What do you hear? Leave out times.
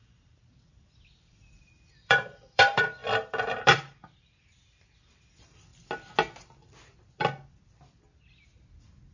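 Cast-iron skillet and plate clattering, a few ringing knocks and scrapes, as the tortilla bake is turned out. Later, a quick run of crackling strokes as a knife cuts through the crisp baked tortilla crust, ending in a sharp ringing clink of metal on the plate.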